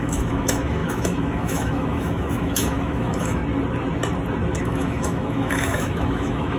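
Close-up mouth sounds of someone chewing crispy flatbread: a few sharp clicks and smacks over a low steady hum, with a brief soft rustle of a paper napkin near the end.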